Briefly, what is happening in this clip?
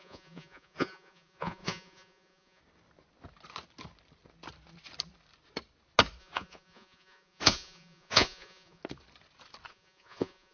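Machete chopping into dead conifer wood, lopping branches off logs.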